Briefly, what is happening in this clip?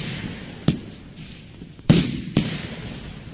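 Volksfeuerwerk Gräte Thunfisch, a 9-shot 20 mm F2 fireworks battery, firing.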